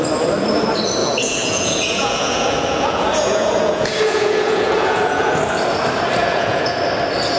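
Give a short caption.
Indoor futsal play echoing in a large sports hall: the ball being kicked and bouncing on the hard court, players' shoes squeaking in many short high chirps, and shouted calls between players.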